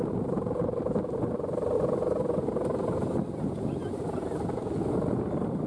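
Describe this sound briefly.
Steady wavering hum of the guangan, the bamboo bow hummer strung across the top of a red Balinese bebean kite flying in the wind, with rough wind noise underneath.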